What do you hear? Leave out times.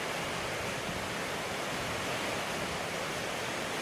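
Heavy rain falling on a bare corrugated galvalume (aluminium-zinc coated steel) roof, heard from underneath: a dense, steady hiss of drops on the metal sheets, loud because no ceiling lining damps it.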